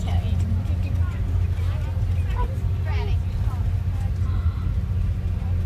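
Steady low road rumble inside a moving vehicle's cabin, with faint chatter of passengers over it.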